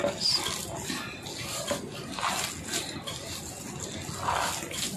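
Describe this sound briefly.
A hand squeezing and kneading a wet mixture of chopped spinach, chicken strips, flour and egg: faint, irregular squelching.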